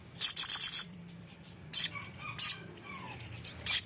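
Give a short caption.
A sogon sunbird calling and singing. It gives sharp, high chirps and short trilled bursts in quick clusters, with brief pauses between them.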